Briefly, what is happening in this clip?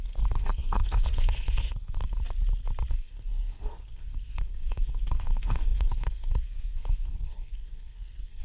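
Santa Cruz Megatower mountain bike descending a dirt trail at speed, heard through a GoPro's microphone: steady wind rumble on the mic with irregular rattles and knocks from the bike running over roots and rough ground.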